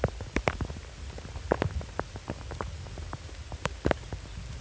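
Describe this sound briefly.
Rain.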